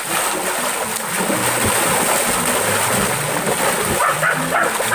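Water splashing hard as a person flops belly-first into a shallow pool and thrashes about; the splashing eases after about four seconds, with a few short high calls near the end.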